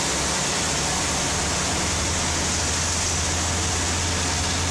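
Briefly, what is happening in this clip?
Fire apparatus diesel engines running steadily at pump, with a steady hiss of water from the hose streams.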